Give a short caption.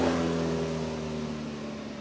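Race escort motorcycles and vehicles going by on the road, engines rising in pitch as they approach and falling as they pass.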